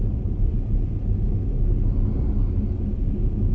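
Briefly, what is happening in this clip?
Passenger train running at speed, heard from inside the carriage: a steady low rumble of wheels on the rails.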